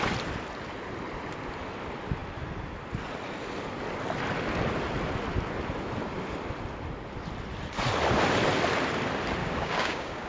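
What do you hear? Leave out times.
Sea waves washing ashore in strong surf, with wind buffeting the microphone.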